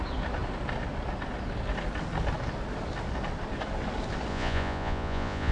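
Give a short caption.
Wind buffeting the microphone of a camera on a moving bicycle.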